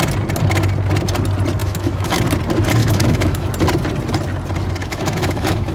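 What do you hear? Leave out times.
Golf cart driving over gravel and rough, bumpy ground.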